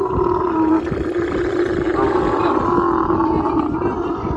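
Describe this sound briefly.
Dromedary camel bellowing: a long, rough call held at a steady pitch, with brief dips before it carries on.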